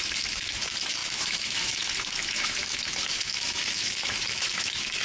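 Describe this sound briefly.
Chunks of fish frying in hot cooking oil in a frying pan: a steady sizzle with many small sharp pops and spits throughout.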